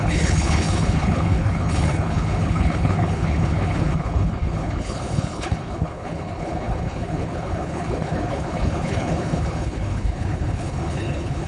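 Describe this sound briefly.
Diesel locomotive engines running with a steady low drone as a passenger train moves slowly along the tracks.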